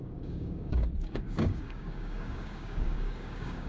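Truck engine running low and steady, with two sharp knocks about a second and one and a half seconds in.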